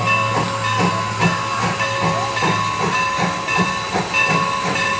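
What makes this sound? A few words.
steam locomotive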